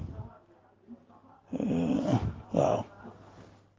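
A person's voice: after a pause, one drawn-out vocal sound and then a shorter one, between bouts of speech.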